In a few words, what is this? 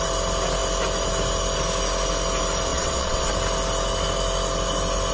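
nebulizer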